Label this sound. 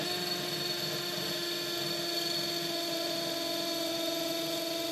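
hammer drill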